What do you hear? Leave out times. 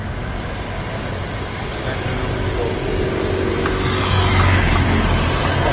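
A police escort motorcycle and a Skoda estate team car passing close by. Their engine and tyre noise builds to a peak.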